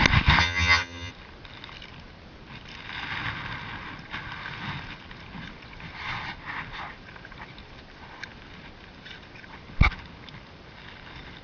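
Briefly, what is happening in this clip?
Water sounds from a sit-on-top fishing kayak on the move.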